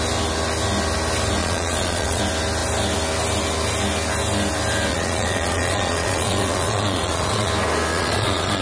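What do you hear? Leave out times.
An angle grinder fitted with a sanding disc runs steadily on a wooden board with a humming whine.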